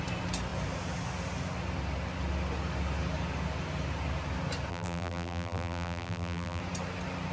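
A machine running steadily with a constant low hum, with a few faint clicks.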